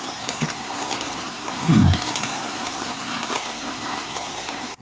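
Pancake frying in hot oil in a pan: a faint, steady sizzle with scattered small crackles. A brief low falling sound comes about two seconds in, and the sizzle cuts off suddenly near the end.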